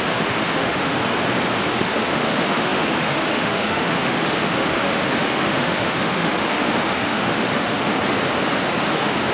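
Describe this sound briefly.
Water rushing out of a dam's outlet culvert and churning into a concrete spillway channel.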